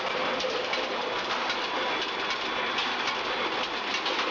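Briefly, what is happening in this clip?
Steel ball skew rolling mill running on a hot rolling line, a steady dense clatter and rattle of metal as red-hot bar is rolled into 40 mm steel balls.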